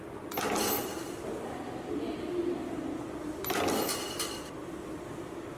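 EW-09 terminal crimping machine crimping a terminal onto a wire twice, about three seconds apart; each cycle is a short, sharp mechanical stroke over a steady background hum.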